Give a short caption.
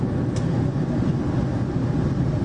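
Steady cabin noise inside an Airbus A300B4-600 in flight: the constant drone of the engines and rushing air, heaviest in the low range, with a faint steady hum above it and a few faint clicks.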